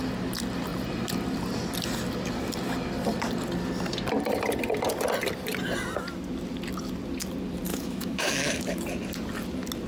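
Close-miked chewing and biting of food: scattered mouth clicks, a quick run of crunchy bites about four and a half seconds in, and a breathy burst near the end, over a steady low hum.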